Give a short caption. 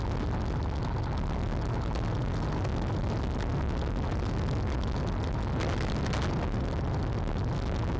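Wind buffeting and road rumble on a bicycle-mounted camera's microphone while riding, a loud, steady low rush with no break.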